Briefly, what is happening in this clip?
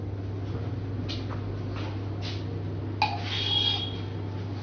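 Scattered knocks and clinks of cups and utensils handled at a café espresso machine.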